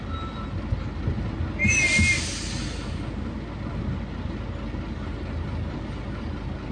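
Truck's air brake letting off a loud hiss about one and a half seconds in, with a brief squeal at its start, fading away over about a second. Under it, the truck's diesel engine idles steadily in the cab.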